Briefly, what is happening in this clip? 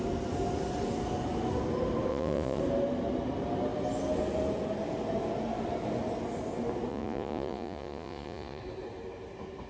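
Meitetsu electric trains at a station platform.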